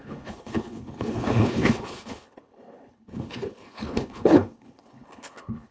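Paper and cardboard rustling and scraping as a printed leaflet is handled and taken from a cardboard parcel box. It comes in two spells, then a short knock near the end.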